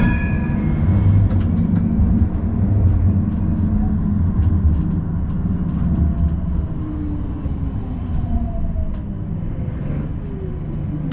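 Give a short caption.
Tram running along the track: a steady low rumble of steel wheels on rails.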